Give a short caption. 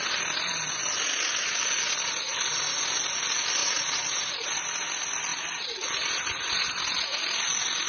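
Angle grinder with an abrasive disc running against the steel of an axe head, a steady hissing whir of grinding.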